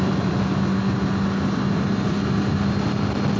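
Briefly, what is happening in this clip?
Motorcycle engine running at road speed, heard from a helmet-mounted camera under heavy wind noise.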